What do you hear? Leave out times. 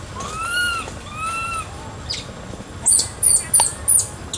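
Infant macaque's high squeaks and chirps.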